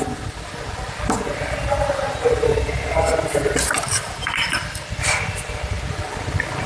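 A few faint clicks and knocks from a gloved hand handling a benchtop Spectronic spectrophotometer, touching its knobs and sample-compartment lid. The clicks come singly about a second in and in a short cluster around the middle.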